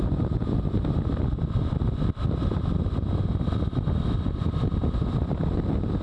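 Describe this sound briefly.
Wind buffeting the microphone of a camera on a moving BMW R1200GS, with its boxer twin engine running underneath.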